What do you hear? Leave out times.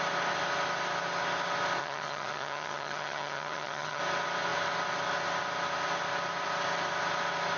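Wells Index vertical milling machine's spindle drive running in high range, a whine made of many steady tones.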